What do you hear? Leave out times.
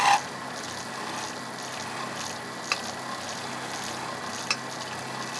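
Wood turning: a hand-held chisel scraping and shaving a small wooden skittle spinning on a lathe, in bursts of cutting noise.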